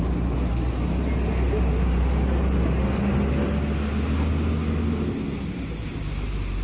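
Low, steady hum of an idling engine close by, its pitch dropping about five seconds in and then holding steady. One sharp tap comes near the end.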